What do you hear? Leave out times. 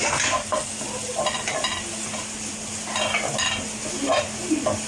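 Wooden spatula stirring chopped onion and garlic sautéing in olive oil in a stainless steel pan, with irregular scrapes and taps against the pan over a light sizzle.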